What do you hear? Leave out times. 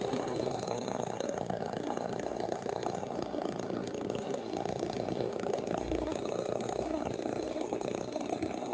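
Ported Poulan 245A two-stroke chainsaw running steadily on its own, its engine pitch wavering slightly a couple of times.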